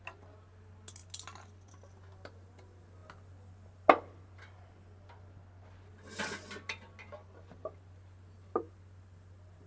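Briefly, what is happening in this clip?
Scattered metallic clinks and knocks as a metal tin of automatic transmission fluid and a bucket-type hand fluid pump are handled and set up for pouring.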